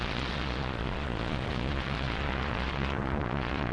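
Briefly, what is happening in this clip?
Heavy wind rumble on a small action camera's microphone moving at speed.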